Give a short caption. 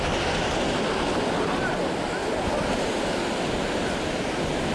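Ocean surf washing onto a beach.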